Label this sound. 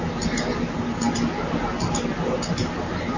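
computer mouse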